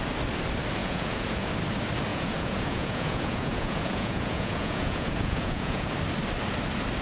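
Heavy tropical-storm surf breaking and churning around the concrete pilings under a pier, a steady rush of foaming water with no let-up.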